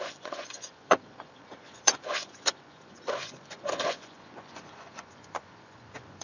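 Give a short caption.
Small metal parts such as bolts, brackets and washers clinking as they are picked out of a vibratory tumbler's bowl and set down on the bench. Irregular sharp clinks come between short rustles of a hand digging through the plastic tumbling media.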